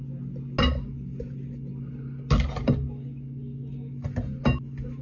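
Glass bowl and swing-top glass jar knocking and clinking while passion fruit pulp is poured between them and the bowl is set down on the counter: one sharp clink about a second in, then a few lighter knocks, over a steady low hum.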